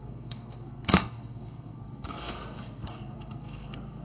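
Plastic Transformers toy car handled and turned over in the hands: one sharp knock about a second in, then soft rubbing and scraping of plastic with a few small clicks.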